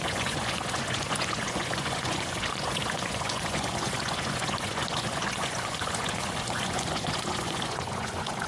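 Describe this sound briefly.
Green chicken curry gravy simmering in an iron karahi over a wood fire.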